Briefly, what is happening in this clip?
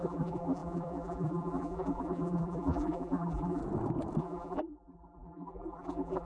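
Muffled underwater noise picked up by a submerged camera: a continuous low rush and rumble of water moving against the camera as it is carried along.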